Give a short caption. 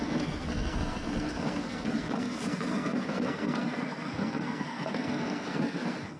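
Radio-controlled rock crawler driving over rough ground: its small electric motor and gearbox whir steadily, with scattered clicks and knocks from the tyres and chassis on the terrain.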